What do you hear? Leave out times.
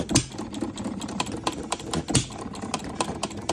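Scale-model Jacobson hit-and-miss gas engine running, its flywheels turning steadily.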